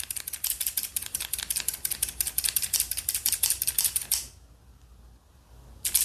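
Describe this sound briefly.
Blue plastic-handled scissors opened and closed very fast on nothing, the steel blades snipping together in a rapid run of crisp metallic clicks.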